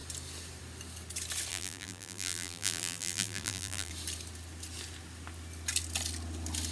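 Brown sugar sprinkled by hand onto foil-wrapped pork ribs on a grill grate: scattered faint crinkles and light taps on the aluminium foil, over a steady low hum.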